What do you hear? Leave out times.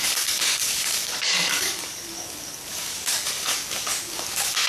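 Clear plastic bag and bubble wrap crinkling and rustling in irregular bursts as a package is unwrapped by hand.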